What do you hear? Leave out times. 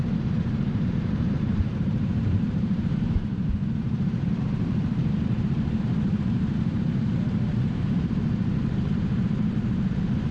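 Go-kart engine running steadily, heard from on board the kart.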